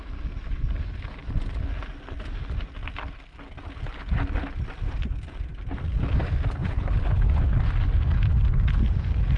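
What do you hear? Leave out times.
Mountain bike riding over rocky desert trail.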